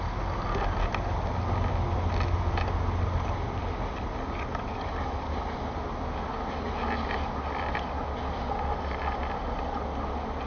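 Wind rushing over the microphone of a handlebar-facing camera on a moving bicycle: a steady low rumble, with a few faint clicks and rattles from the bike.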